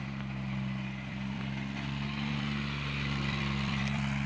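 Engine of a student-built Formula SAE race car running steadily at low revs as the car pulls away, growing slightly louder towards the end.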